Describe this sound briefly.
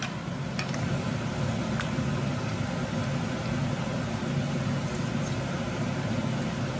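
Kitchen knife chopping celery on a plastic cutting board.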